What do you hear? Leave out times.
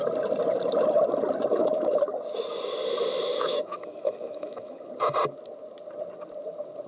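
Scuba diver breathing through a regulator underwater: a short hissing inhale.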